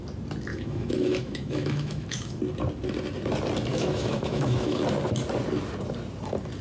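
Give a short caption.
A person chewing a mouthful of dry Funfetti cereal, the sprinkled corn puffs crunching in irregular bites.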